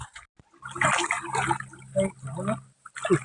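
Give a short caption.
Water splashing and sloshing in irregular bursts as someone wades through deep floodwater.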